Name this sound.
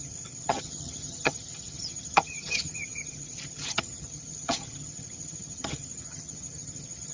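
knocking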